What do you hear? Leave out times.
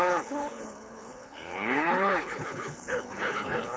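Cattle mooing.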